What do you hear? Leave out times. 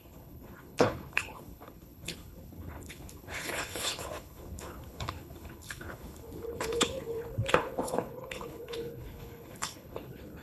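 Close-miked wet chewing and lip-smacking of mutton curry and rice, full of sharp mouth clicks.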